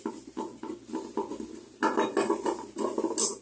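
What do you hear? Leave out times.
Irregular small clicks, scrapes and rattles of a microwave oven's turntable motor and its small screws being handled and taken off the oven's sheet-metal base.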